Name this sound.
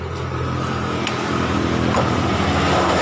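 vehicle engine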